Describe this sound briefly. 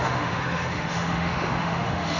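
Steady hum of a car's running engine and road noise heard from inside the cabin.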